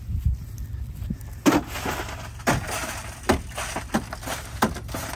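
Shattered glass from a Hyundai SUV's blown-out rear hatch window being knocked out of the frame by hand. From about one and a half seconds in there is a series of irregular sharp cracks with crunching and crumbling between them.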